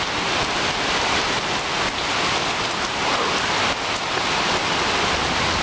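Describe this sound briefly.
Heavy rain pouring down in a loud, steady hiss during a severe thunderstorm.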